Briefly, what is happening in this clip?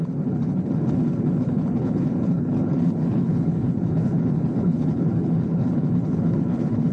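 Steady cabin noise inside a Boeing 777-300ER at cruise: a low, even rumble of airflow and its GE90 turbofan engines.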